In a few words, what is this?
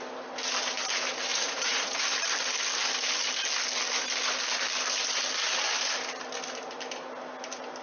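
plastic bag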